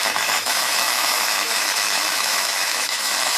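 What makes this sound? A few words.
arc welder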